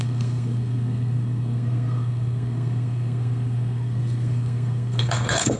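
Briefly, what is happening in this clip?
Metal parts of a U-matic video head drum clicking, knocking and scraping against each other as they are twisted and worked apart by hand, a tight fit.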